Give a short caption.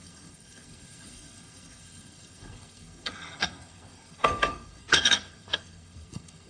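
Diced onions, bell peppers, celery and green onions frying in melted butter and olive oil in a saucepan on high heat, with a faint steady sizzle.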